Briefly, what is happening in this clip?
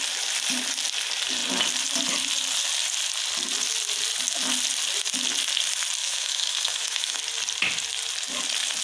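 Chopped onion, spring-onion greens and green chillies sizzling steadily in hot oil in an aluminium kadhai while being stirred with a metal slotted spatula. They are being sautéed until they turn pink.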